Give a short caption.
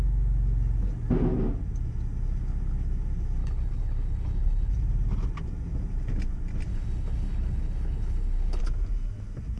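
Ford F-150 EcoBoost twin-turbo V6 running through an MBRP 4-inch cat-back exhaust, a steady low rumble heard from inside the cab.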